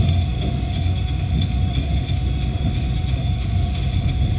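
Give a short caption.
Nest-box camera microphone sound: a steady electrical hum over a low rumble.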